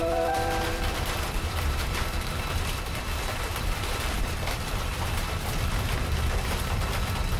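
Steady rumbling noise with scattered faint crackles, like rain. A short held chord fades out within the first second.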